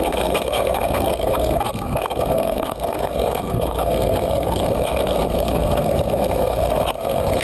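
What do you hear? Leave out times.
Mountain bike descending rocky dirt singletrack, heard from a camera mounted near the front wheel: continuous rattling and rumbling of tyres over gravel and stones and the bike and mount shaking, with a steady mid-pitched hum throughout.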